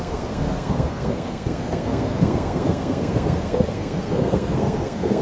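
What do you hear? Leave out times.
Rolling thunder with rain.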